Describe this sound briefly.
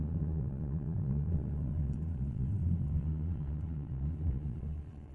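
Low rumble of road and engine noise inside the cabin of a moving Kia Seltos, growing louder and softer a few times as it drives.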